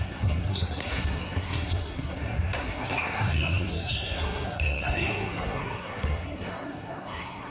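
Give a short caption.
Badminton rally in a gym: rackets hitting the shuttlecock, sneakers squeaking briefly on the hardwood court, and feet thudding on the floor, echoing in the large hall.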